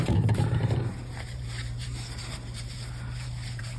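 A spoken word at the start, then a steady low background hum of room tone with no other distinct sounds.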